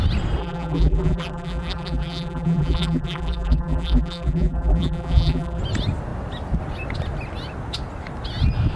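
Small songbirds chirping in short, scattered notes, many in a row, over a steady low rumble.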